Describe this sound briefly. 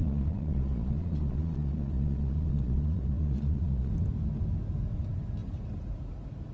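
Car cabin sound.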